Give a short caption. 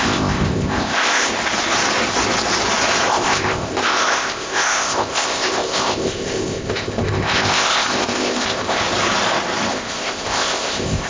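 Wind buffeting the microphone of a camera carried on a downhill ski run, mixed with the hiss and scrape of skis on snow, swelling and fading in waves.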